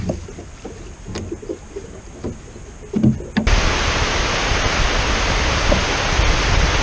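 A few light knocks on a fishing boat, then, about three and a half seconds in, the sudden steady rush of water pouring over a dam spillway, with a heavy low rumble.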